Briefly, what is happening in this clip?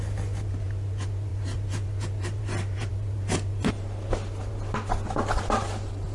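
Pencil and utility knife working a Karndean glue-down vinyl tile: faint scratchy strokes as it is marked and scored along a ruler.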